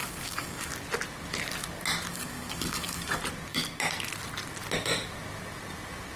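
A metal fork stirring minced pork and onion in a glass bowl: faint soft scraping with a few sharp clinks of the fork against the glass, the last ones close together, then the stirring stops about three-quarters of the way through.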